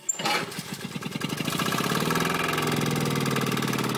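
Single-axle tractor's engine started by hand: it catches about half a second in, its firing quickens over the next second and a half, then it settles into a steady idle.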